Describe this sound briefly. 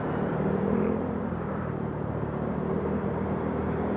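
Motorcycle engine running in slow traffic, its pitch rising and falling with the throttle, over a steady hiss of road and traffic noise.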